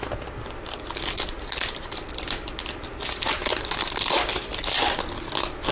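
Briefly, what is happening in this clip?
Foil trading-card pack wrappers being torn open and crinkled by hand: irregular crackling and tearing that comes and goes in bursts.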